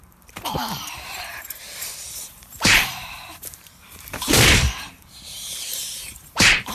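Handling and wind noise on a phone microphone that is being swung about: rustling, with three loud thumping rushes about two seconds apart, the middle one the loudest.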